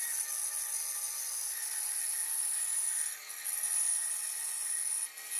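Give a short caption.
Benchtop bandsaw running and cutting through a thick block of wood.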